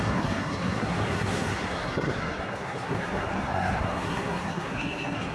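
Steady street noise of motor vehicles, with one short knock about two seconds in and a brief high squeak near the end.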